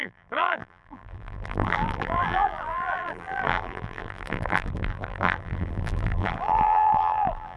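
Football players shouting and whooping, several voices at once, heard through a helmet-mounted camera. Heavy rumbling wind and movement noise on the microphone runs under the shouts, with a few sharp knocks, and one long held shout near the end.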